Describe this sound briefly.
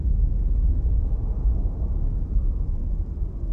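Boeing 787 airliner's Rolls-Royce Trent 1000 turbofans running at taxi power as it turns onto the runway.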